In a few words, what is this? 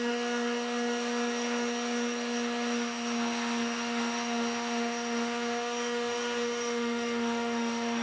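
power sander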